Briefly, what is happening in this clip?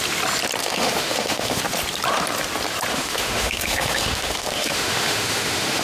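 Water trickling and pouring as a woven basket is dipped into and lifted out of a shallow stream.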